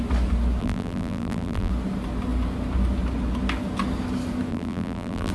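A few faint, scattered computer keyboard clicks over a steady low hum.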